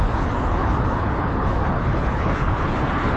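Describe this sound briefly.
Car driving: steady engine and tyre road noise with a low rumble.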